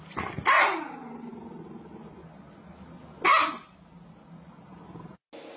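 Small dog barking twice, a sharp bark about half a second in that trails off in a falling note, and a second bark about three and a half seconds in.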